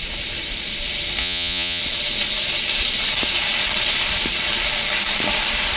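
Chopped green bell pepper, onion and garlic sizzling faintly in rendered chicken fat at the bottom of a large aluminum stockpot. The sizzle is a steady hiss that grows slowly louder, with a few soft crackles.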